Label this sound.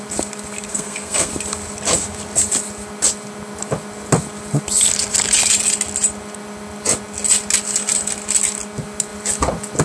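footsteps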